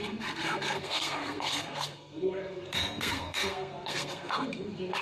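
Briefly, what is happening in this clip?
Metal spoon stirring thick batter in a stainless steel bowl, scraping and clicking against the sides.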